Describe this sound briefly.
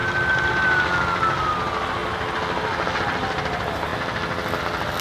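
A line of vehicles passing with steady engine and road noise.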